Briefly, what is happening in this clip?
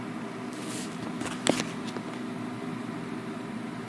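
Steady low machine hum with an even hiss, like a fan or appliance running, broken by four sharp clicks or knocks.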